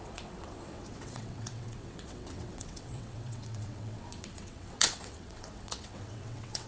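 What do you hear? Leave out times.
Hands handling packaging and sample containers.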